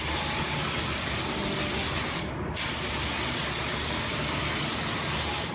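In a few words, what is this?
spray gun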